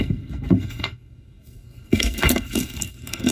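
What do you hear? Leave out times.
Stone-bead necklace being handled: the beads click and rattle against each other and the tabletop.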